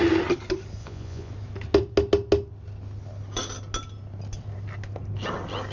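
Hand-held immersion blender running and cutting off about half a second in, with a short second burst about two seconds in. Then sharp clinks of a metal spoon and the blender's shaft against a plastic beaker and a small ceramic bowl, one of them ringing briefly near the middle.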